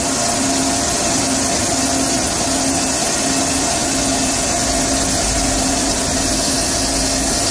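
CNC lathe running a machining cycle just after cycle start: a steady hiss of coolant spraying inside the closed enclosure over the machine's running noise, with a low hum that pulses on and off.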